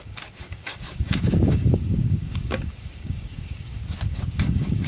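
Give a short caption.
Fish being cut up by hand: scattered sharp clicks and knocks with a few dull thumps as pieces are cut and handled.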